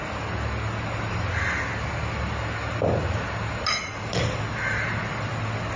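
Three short clinks and knocks of tableware near the middle, as a serving spoon and plate are handled on a table, over a steady low hum.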